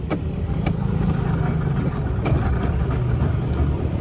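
A steady low rumble with a few light clicks.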